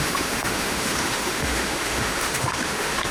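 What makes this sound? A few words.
stream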